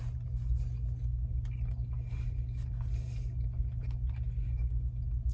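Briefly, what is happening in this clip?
Biting into and chewing a bacon cheeseburger, with the rustle and crinkle of its paper wrapper in a few short bursts. A steady low hum runs underneath.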